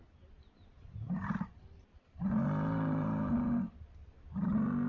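Muskox bellowing: a series of deep, drawn-out calls. There is a short one about a second in, then a longer one lasting about a second and a half, and another starting near the end.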